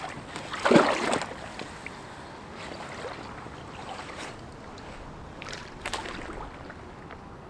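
Water splashing and sloshing at the lake's edge in a few short bursts, the loudest about half a second in, over a faint steady outdoor background.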